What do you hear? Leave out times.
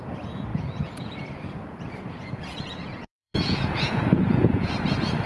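Outdoor park ambience: short high bird chirps over a steady low background noise.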